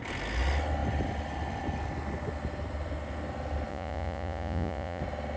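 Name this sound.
block machine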